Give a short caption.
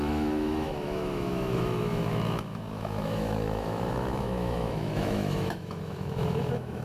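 Pit bike engine at racing revs, its pitch climbing and falling again and again, with short breaks where the throttle is shut off.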